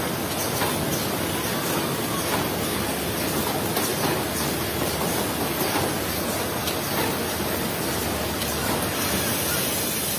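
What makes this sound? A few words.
factory machine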